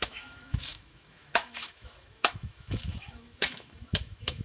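Machete chopping into the husk of a green dừa sáp (macapuno) coconut: a quick, irregular series of about ten sharp chops.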